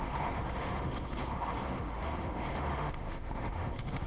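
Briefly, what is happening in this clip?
Steady low road and engine rumble of a moving car, heard from inside the cabin through a dashcam's microphone.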